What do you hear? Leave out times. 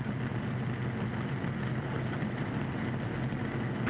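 Massed race car engines running in a steady drone on an old film soundtrack.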